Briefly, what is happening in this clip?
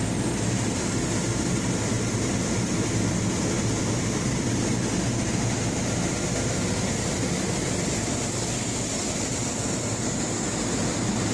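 Steady loud hum and hiss of industrial woodworking machinery running at a Schelling panel saw, with no distinct strokes or changes in pitch.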